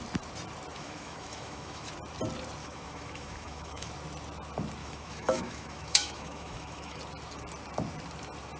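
Wooden spatula stirring fresh tagliatelle through pesto sauce in a frying pan, over a faint steady sizzle. Soft knocks of the spatula against the pan come every second or two, with one sharper click a little past halfway.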